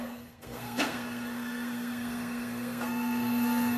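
Electric drive motors of a Hunter Revolution leverless tire changer running an automatic cycle on a mounted wheel, a steady hum. It dips briefly in the first second, there is a click about a second in, and the hum grows a little louder about three seconds in.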